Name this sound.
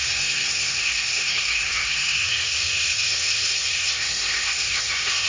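metal lathe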